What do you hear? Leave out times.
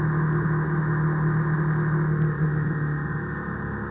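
Engine of a vehicle driving along a road, its note holding steady.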